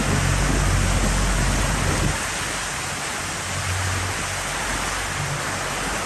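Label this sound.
outboard motor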